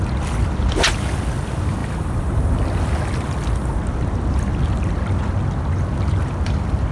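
A 2.7 m spinning rod whipped forward in a cast about half a second in: one short, rising whoosh as the rod and braided line cut the air, sending a 30 g metal jig out, followed by a faint hiss as the line pays out for a couple of seconds. A steady low rumble of wind and sea runs underneath.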